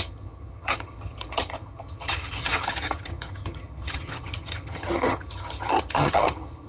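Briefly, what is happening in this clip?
Crinkly brown paper and a plastic deli-cup lid handled while its tape is picked and peeled off: scattered clicks and crinkles.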